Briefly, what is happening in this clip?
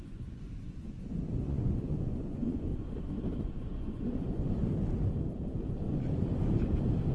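Airflow of a paraglider in flight buffeting the camera's microphone.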